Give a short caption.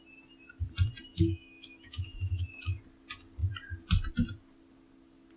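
Computer keyboard keystrokes: about a dozen soft, irregular taps.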